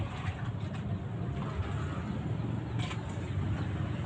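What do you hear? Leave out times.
Road traffic running past, a steady low engine drone with road noise.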